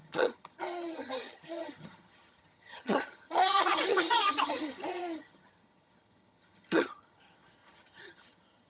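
A baby laughing hard in bursts, with the longest and loudest fit of high-pitched, shaking laughter about four seconds in and one short laugh near seven seconds, then quiet.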